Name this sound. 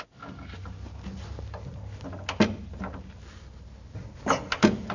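torque wrench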